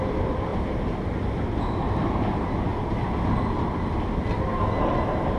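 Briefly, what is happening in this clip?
Steady low rumble of an enclosed racquetball court, with a few sharp, echoing racquetball hits off the walls.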